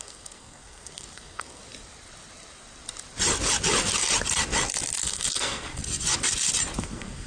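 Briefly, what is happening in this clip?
Long knife sawing and scraping through a raw turkey's skin and leg joints on a metal tray, with a few sharp clicks.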